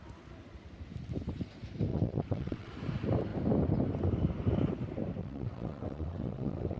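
Wind buffeting the microphone in gusts, a low rumble that swells about a third of the way in and eases off toward the end.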